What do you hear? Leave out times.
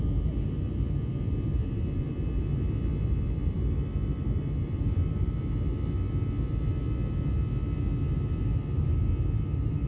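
Airbus A320-214's CFM56 turbofan engines at takeoff power during the takeoff roll, heard from inside the cabin.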